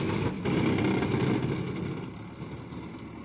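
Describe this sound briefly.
JCB 3DX backhoe loader's diesel engine running steadily as the machine drives, its pitch stepping up and down with the throttle.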